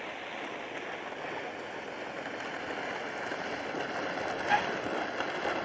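Toyota LandCruiser driving on the test track: steady tyre and engine noise that grows slowly louder as it approaches, with a brief sharp sound about four and a half seconds in.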